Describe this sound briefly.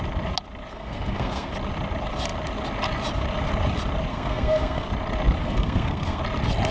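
Wind buffeting the microphone and tyres rolling as a mountain bike is ridden, moving from dirt onto pavement, with faint light ticks from the bike.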